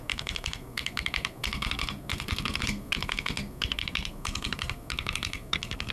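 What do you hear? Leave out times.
Typing on a custom 40% mechanical keyboard (Jacky Lab hǎitún40) with DK Creamery Cookies n' Cream linear switches on a PC plate and GMK Noel keycaps.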